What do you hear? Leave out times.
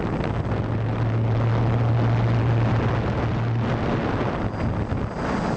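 DJI F550 hexacopter's six electric motors and propellers humming steadily in flight, with wind rushing over the onboard camera's microphone.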